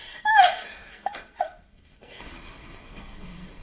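Laughter tailing off into a few short breathy gasps, then quiet room tone.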